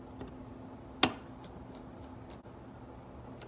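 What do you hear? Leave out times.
Small precision screwdriver and tiny screws clicking against the metal display connector cover plate inside an iPhone 6 as the screws are started: a few sharp ticks.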